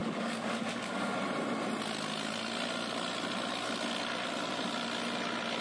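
Mahindra Arjun Ultra-1 555 DI tractor's four-cylinder diesel engine running loud and steady under load as the tractor works through deep mud. The engine picks up right at the start, then holds even.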